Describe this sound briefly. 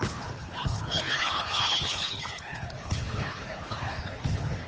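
Indoor volleyball rally sounds in a large, echoing gym: sneakers squeaking on the court, the ball being struck now and then with sharp knocks, and players and spectators calling out.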